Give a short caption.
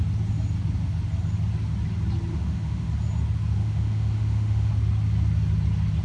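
Outdoor air-conditioner condenser unit giving a steady low hum.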